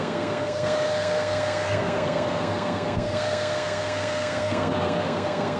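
Vacuum cleaner running steadily with a constant whine, its bare hose end sucking at a pillowcase; the rush of air shifts slightly as the hose is pressed against and moved over the fabric. A single short thump about two and a half seconds in.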